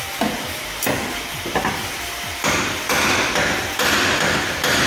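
Hammer striking metal about nine times at an uneven pace, with the heaviest blows in the second half, driving a car door's check-strap parts into place.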